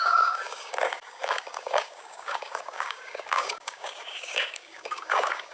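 Close-up crunching and chewing of a hard, brittle gray chunk: a series of sharp, irregular crunches, roughly one or two a second, between quieter chewing.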